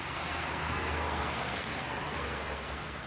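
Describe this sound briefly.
A motor vehicle's engine running with a low hum and rushing noise.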